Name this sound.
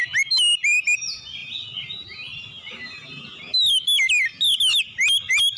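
magpie-robin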